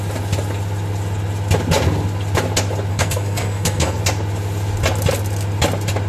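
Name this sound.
popcorn popping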